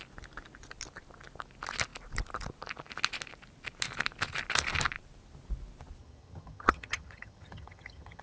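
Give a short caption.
Cat crunching and chewing dry kibble right at the microphone.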